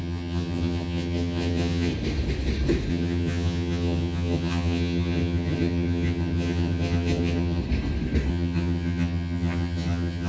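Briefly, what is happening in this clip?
Freight cars of a slow-moving CN freight train rolling past close by: a steady rumble with irregular clicks and clanks from the wheels over the rail joints.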